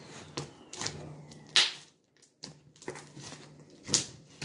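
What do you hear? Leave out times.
A large batch of thick white slime being kneaded, pressed and stretched by hand, giving irregular wet clicks, pops and squishes.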